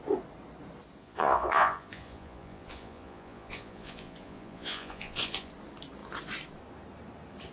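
Two loud knocks about a second in, then parchment paper crinkling in short crisp bursts as it is peeled off a set milk pudding, and a light tap of a knife near the end.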